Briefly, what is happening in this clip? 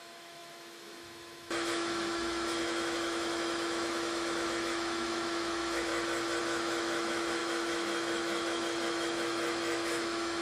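Surface grinder.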